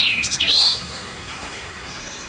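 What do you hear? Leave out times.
Wild birds singing in woodland, with three bouts of rapid high trilled chirps, each ending in a rising note, over a faint steady outdoor background. A few sharp clicks stand out in between.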